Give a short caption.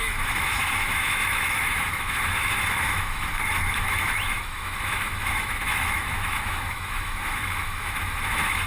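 Wind rushing over the microphone, with tyre and road rumble, from a road bicycle riding in a pack of racers.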